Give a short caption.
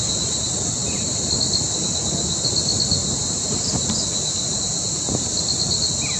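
Insects chorusing: a steady high-pitched drone.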